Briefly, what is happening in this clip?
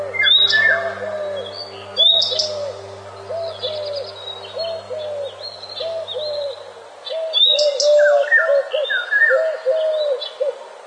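Several birds calling: a steady run of low, quickly repeated notes.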